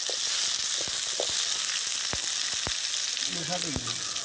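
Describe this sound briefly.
Sliced small onions sizzling as they fry in an aluminium pan, with a metal spoon clicking and scraping against the pan as they are stirred.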